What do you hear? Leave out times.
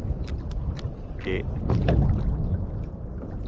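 Sea water lapping and splashing against a plastic kayak hull.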